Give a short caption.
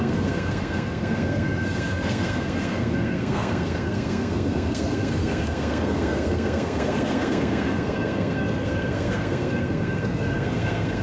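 Union Pacific double-stack intermodal train cars rolling past steadily, their wheels clattering over the rails, while the grade-crossing warning bells ring continuously.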